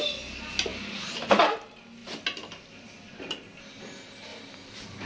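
Ladle scraping and knocking against the inside of an aluminium pressure cooker while a thick curry is stirred: a handful of separate clinks and scrapes, the loudest about one and a half seconds in.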